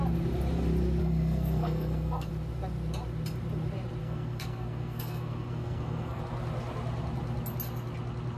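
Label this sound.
motor hum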